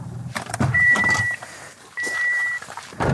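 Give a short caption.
Parked car.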